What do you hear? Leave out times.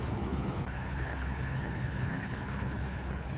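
Airliner engines running over a steady low rumble.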